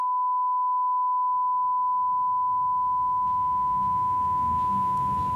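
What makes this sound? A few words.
ringing tone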